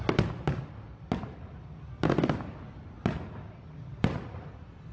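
Aerial firework shells bursting in a series of sharp bangs at irregular intervals, roughly one a second, with a quick cluster of bursts about two seconds in.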